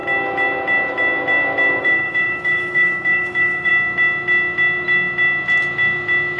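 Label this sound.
train horn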